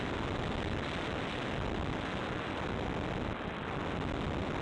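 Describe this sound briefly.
Loud, steady rush of air over the onboard camera of a ParkZone Stryker F-27Q electric flying wing in flight.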